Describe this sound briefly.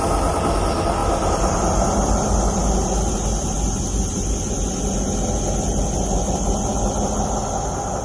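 Horror background soundscape.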